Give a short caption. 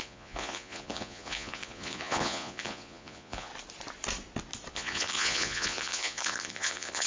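Foil Pokémon booster-pack wrappers crinkling and tearing open, in two spells.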